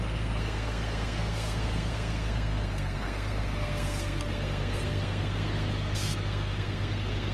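Diesel engine of an old Thaco Forland log truck running steadily under load on a steep dirt track, with a few short hisses.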